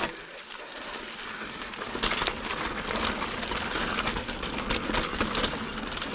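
Mountain bike rolling over loose gravel and rock: tyres crunching, with many rattling clicks and knocks from the bike over the rough ground, getting louder about two seconds in.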